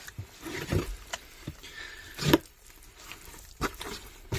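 Wooden stick stirring cement powder into water in a mixing bucket: irregular scraping strokes against the bucket as the wet cement paste is worked together.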